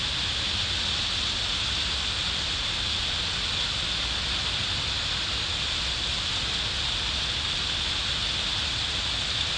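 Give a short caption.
Steady outdoor noise on a nest-camera microphone: a low rumble with an even hiss over it, typical of wind on the mic, with no calls or distinct sounds.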